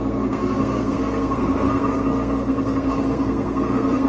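A steady low hum from an unseen kitchen appliance or motor, with a few faint light clicks of a whisk against a cast-iron skillet of melting butter and stock.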